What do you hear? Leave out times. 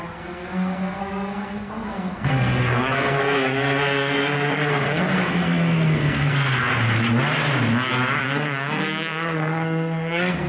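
Rally car engine revving hard.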